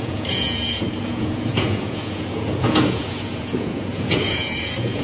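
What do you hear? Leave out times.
Band saw blade sharpening machine running its automatic cycle.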